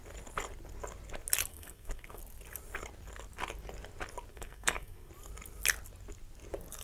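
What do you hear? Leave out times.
Close-miked chewing of soft ravioli: wet mouth sounds with many sharp clicks and smacks.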